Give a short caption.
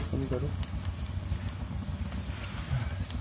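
A lit gas-stove burner runs with a low, steady noise, joined by a few faint clicks and taps.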